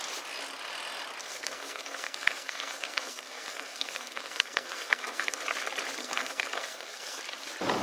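Mountain bike riding over a dirt and gravel trail: a steady rush of tyre and air noise with many scattered ticks and clatters from gravel and the bike. Near the end a louder, deeper rush comes in.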